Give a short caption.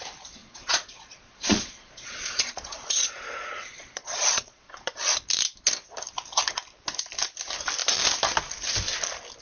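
A Topps Triple Threads hobby box being opened by hand: wrapping tears and crinkles, and the cardboard box and its inner packaging scrape and click in a quick, irregular run of handling noises.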